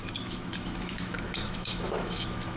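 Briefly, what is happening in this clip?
Handling noise: scattered small clicks and rubbing as wooden-dowel dummy batteries with wires are fitted into the plastic battery compartment of an EVO gimbal.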